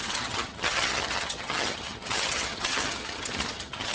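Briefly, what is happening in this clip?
Thick plastic sheeting crinkling and rustling in irregular bursts as it is folded and smoothed around a mattress by hand.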